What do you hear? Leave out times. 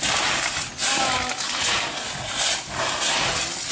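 Long-handled hoe scraping and shoving granular fertilizer across a plastic tarp.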